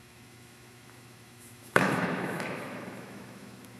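A single sharp strike from a practice broadsword about two seconds in, echoing in the hall and dying away over about a second and a half.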